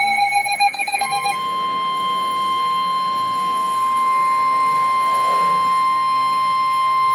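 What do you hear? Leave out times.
Midland NOAA weather radio sounding a severe thunderstorm warning alert.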